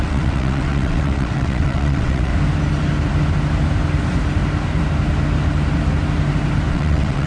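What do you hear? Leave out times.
Scania Omnicity city bus's diesel engine idling steadily, heard from inside the passenger cabin while the bus stands still.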